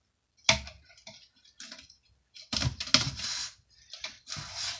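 A small shelf being handled and worked at on a tabletop: a sharp knock under a second in, then several short bursts of scraping from about halfway on.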